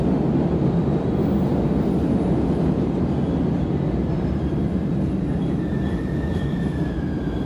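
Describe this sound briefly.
MBTA Red Line subway train pulling into an underground station: a steady rumble of the cars running along the platform.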